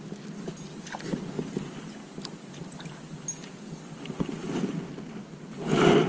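Water lapping softly against a kayak hull, with scattered light clicks and taps. About five and a half seconds in there is a brief louder rush of noise.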